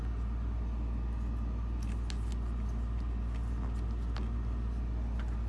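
Steady low hum under a few short clicks and light rustles as the paper inserts inside a plastic DVD case are handled and flipped.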